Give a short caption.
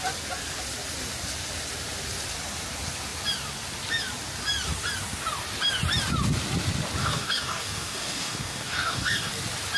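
A flock of birds calling, many short, high calls one after another and overlapping.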